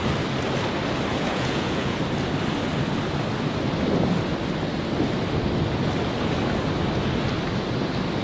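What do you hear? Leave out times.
Steady rush of rough, breaking surf and wind.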